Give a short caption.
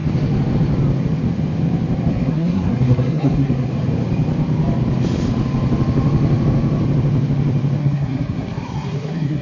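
Cabin sound of a 2011 NABI 40-SFW transit bus.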